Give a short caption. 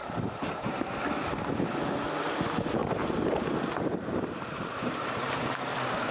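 Diesel engine of a truck-mounted mobile crane running steadily.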